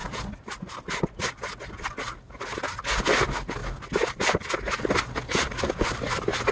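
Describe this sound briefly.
A hand squeezing and mixing salt dough (flour, salt and water) in a plastic bowl: soft, irregular squishing and crumbly scraping as the mixture comes together, with a few sharper clicks.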